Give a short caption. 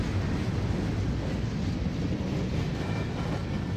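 Empty covered hopper cars of a BNSF grain train rolling past, a steady rumble of steel wheels on the rails.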